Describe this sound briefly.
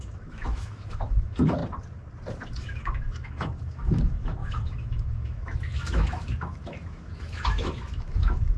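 Small waves lapping and slapping irregularly against an aluminium fishing boat's hull, over a low steady rumble.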